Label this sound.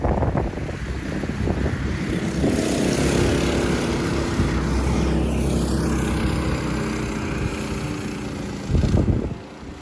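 go-kart engine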